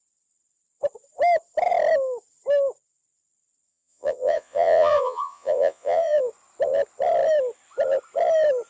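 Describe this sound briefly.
Mixed cooing of spotted doves, red collared doves and zebra doves: short phrases of low repeated coos, broken by pauses.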